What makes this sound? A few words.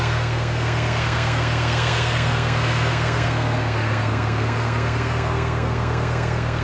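tractor engine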